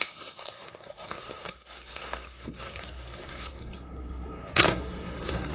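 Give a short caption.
Plastic parcel wrapping crinkling, crackling and tearing as a taped package is pulled open by hand.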